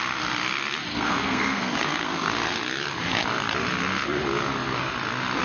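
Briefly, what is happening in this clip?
Motocross dirt bike engines revving hard and easing off, several bikes at once, the pitch climbing and dropping again and again as riders accelerate through the turns and bumps.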